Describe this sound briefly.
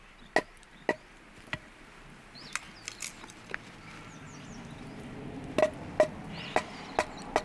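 A hatchet chopping softwood kindling against a stone.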